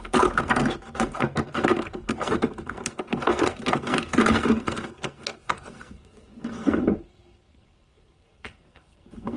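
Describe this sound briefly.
Small hard plastic makeup containers clicking and clattering as they are rummaged through, with handling knocks on the phone's microphone.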